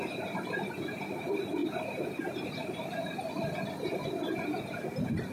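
Processing-plant machinery running: a steady mechanical hum carrying several constant whining tones, with irregular rattling and knocks underneath.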